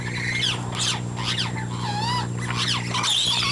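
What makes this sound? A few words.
parrot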